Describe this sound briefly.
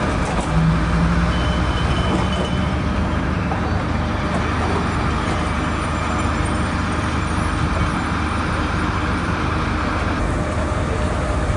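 Steady road-vehicle noise: engines running and traffic going by, with a faint steady hum.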